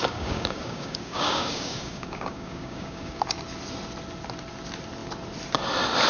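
Gloved hand working in a motorcycle fuse box: a few soft plastic clicks and rustling as a fuse is handled and refitted.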